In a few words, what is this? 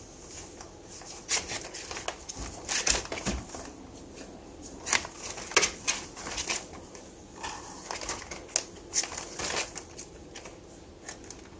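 newspaper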